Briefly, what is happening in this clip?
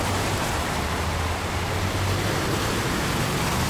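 Ocean surf.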